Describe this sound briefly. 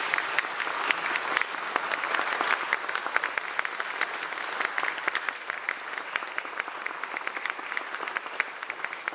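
Audience applauding.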